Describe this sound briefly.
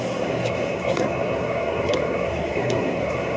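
Steady electrical hum.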